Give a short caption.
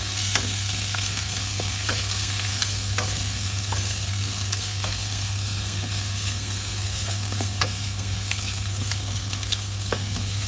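Pork and vegetables sizzling in a hot steel wok as they are stir-fried, with a spatula scraping and knocking against the metal.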